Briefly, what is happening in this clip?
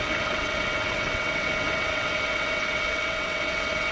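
AgustaWestland AW139 helicopter heard from inside the cabin in flight: steady rotor and turbine din with a constant high whine from the drivetrain.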